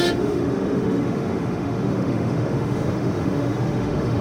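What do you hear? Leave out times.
Steady road and engine noise inside a moving car's cabin.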